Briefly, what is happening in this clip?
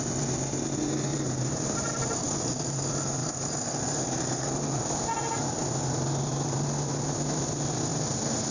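Vehicle engine droning steadily while riding through traffic on a wet road, with tyre and wind noise and a few short horn toots.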